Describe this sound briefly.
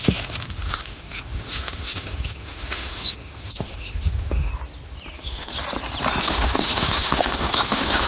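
Pekin ducklings peeping.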